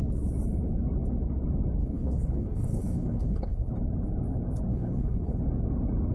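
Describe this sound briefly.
Steady low rumble of tyre and engine noise from a car driving along a city road, heard from inside the cabin.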